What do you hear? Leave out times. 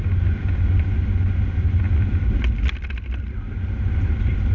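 Fire engine driving at highway speed: a steady, loud low rumble of engine and road noise.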